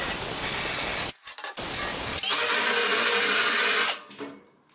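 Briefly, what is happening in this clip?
Cordless drill spinning a carbide burr, grinding into the edge of an aluminium footplate to notch it for a floor rib.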